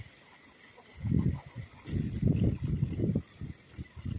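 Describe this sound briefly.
Garden hose spray nozzle spraying water onto potted plants, a faint steady hiss. Irregular low rumbles come and go over it several times.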